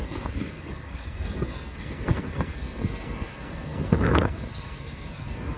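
Autorack freight cars of a manifest train rolling past close by: a steady low rumble of steel wheels on rail, with irregular clacks as the wheels cross rail joints. The loudest clatter comes about four seconds in.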